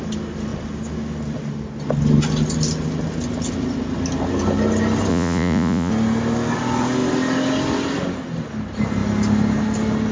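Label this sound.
car engine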